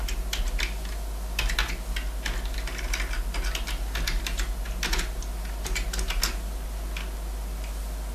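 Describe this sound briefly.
Computer keyboard typing in irregular runs of keystrokes, with a steady low hum underneath.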